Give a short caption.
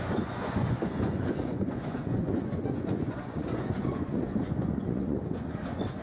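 Long freight train of enclosed car-carrier wagons rolling past, its wheels clattering steadily over the rails.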